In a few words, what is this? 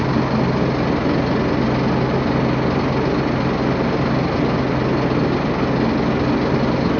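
bus engine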